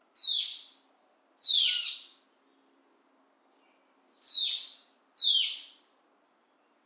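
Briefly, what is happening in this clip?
A bird calling over and over in the tropical forest.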